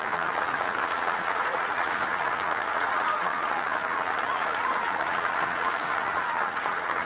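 Audience applauding steadily at the end of a fiddle-and-guitar tune.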